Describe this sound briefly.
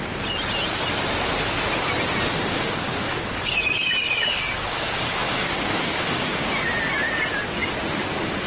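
Ambient nature recording of birds calling over a steady hiss.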